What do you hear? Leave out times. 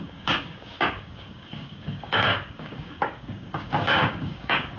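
Hands working a kayak's anchor trolley line.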